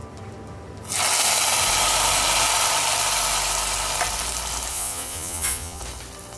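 Hot coconut-oil tempering of mustard seeds, dried red chillies and curry leaves poured into a coconut curry. A loud hissing sizzle starts suddenly about a second in and slowly dies away over several seconds, with a few light clicks near the end.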